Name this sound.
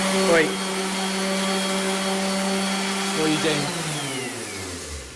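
sander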